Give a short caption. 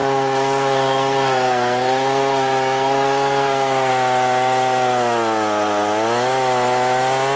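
Stihl chainsaw running at high revs, cutting through tree limbs.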